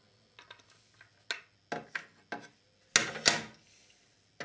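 Metal and plastic parts of a small TV's mounting stand clicking and knocking as they are handled and fitted together, the two loudest knocks close together about three seconds in.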